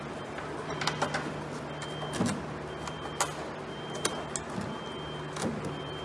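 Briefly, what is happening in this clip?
Scattered sharp knocks and clicks of hands and parts working against a truck's plastic inner fender liner.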